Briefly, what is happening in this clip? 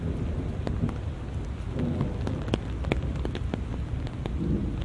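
Heavy rain falling steadily, with many close drops ticking sharply.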